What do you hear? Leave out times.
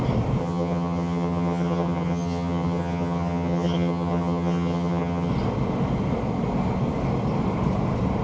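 Steady running noise of a Siemens C651 metro car heard from inside the cabin: the wheels rumble on the rails with a rough, grinding edge. The uploader puts this down to rough wheels, probably flats, though he doubts it sounds like flats.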